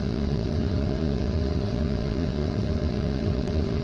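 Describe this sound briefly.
Steady low mechanical hum with a few held tones over a low rumble, unchanging throughout; no bird calls are heard.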